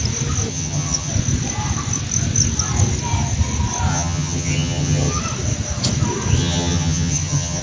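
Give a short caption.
Insects chirping steadily in a high, fast pulsing trill, over a low rumble.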